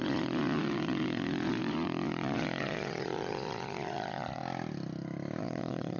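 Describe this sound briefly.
Trail dirt bike engine revving up and down under throttle as it climbs a steep dirt slope.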